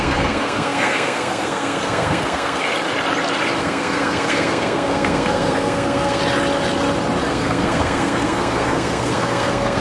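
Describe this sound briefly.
Water running and trickling in an outdoor pool, a steady rushing sound with a faint steady mechanical hum under it.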